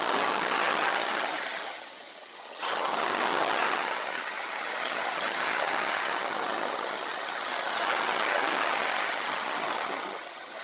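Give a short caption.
Small sea waves breaking and washing up a sandy shore.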